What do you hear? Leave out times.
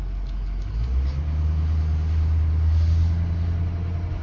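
Ford Power Stroke diesel pickup engine running while driving, heard from inside the cab.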